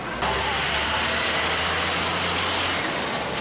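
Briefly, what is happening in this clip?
Loaded heavy tipper truck driving past on the road.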